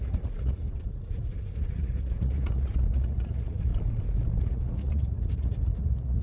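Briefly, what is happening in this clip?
Wind buffeting the microphone: a steady, dense low rumble with a few faint clicks.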